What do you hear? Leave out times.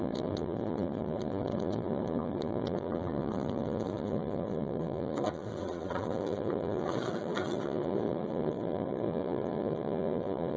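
Steady engine and road noise heard from inside a moving car.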